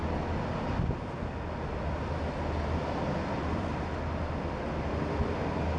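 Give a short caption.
Long-reach demolition excavator's diesel engine running steadily with a low hum.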